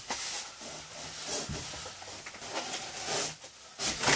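A person crawling forward on a sailboat's deck under a canvas winter cover: scattered knocks and scuffs of knees and boots on the deck, the strongest about four seconds in.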